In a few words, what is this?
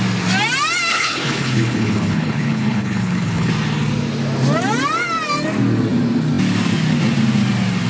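truck engine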